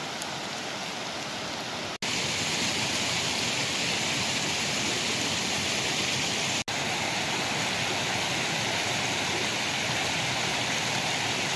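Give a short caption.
Rushing woodland stream tumbling over rocks, a steady loud rush of water. It changes level abruptly several times as the recording cuts from one take to the next.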